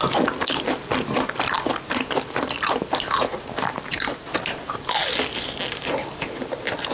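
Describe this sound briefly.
Chewing and crunching of deep-fried shrimp toast (menbosha): a steady run of crisp crunches.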